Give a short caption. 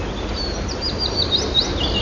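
Small songbirds chirping and singing in woodland.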